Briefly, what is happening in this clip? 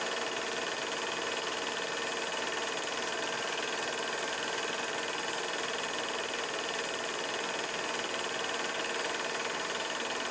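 A steady, unchanging hum and hiss with several constant tones, like machine noise.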